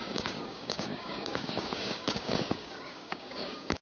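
About eight sharp, separate clicks at irregular intervals over a faint background hiss, the last one right before the sound cuts off.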